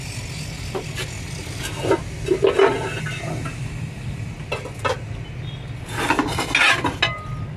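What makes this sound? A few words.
cookware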